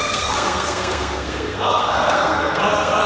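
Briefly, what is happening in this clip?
Several people talking, their voices echoing in a large sports hall.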